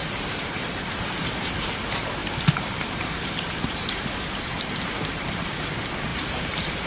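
Wild boar piglets scuffling and rooting on soil and an old blanket: scattered small ticks and rustles over a steady hiss, with a flurry of louder scuffling near the end.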